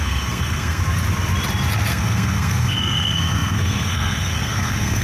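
Birds calling in the background, short chirps repeating from about halfway through, over a steady low rumble and a steady high tone.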